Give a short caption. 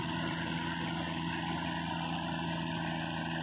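Diesel engines of two tractors, a Massey Ferguson 1035 and a Mahindra 575 DI, running steadily under heavy load as they pull against each other. The pitch stays constant throughout.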